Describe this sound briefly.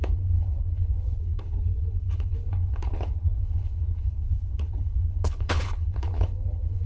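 Scattered clicks, taps and rustling of objects being handled and rummaged through on a table, over a steady low rumble.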